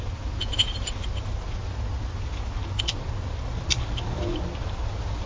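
A few light metallic clicks and clinks from the steel balls, cage and inner race of a greased ball-type CV joint being handled and fitted together by gloved hands, over a low steady hum.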